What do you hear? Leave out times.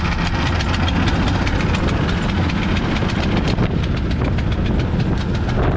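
Small gasoline dewatering pump engine and the boat's outboard motor running steadily, with water rushing along the hull of the moving boat.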